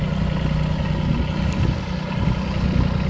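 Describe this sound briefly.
Hinomoto CX14 compact tractor's diesel engine idling steadily.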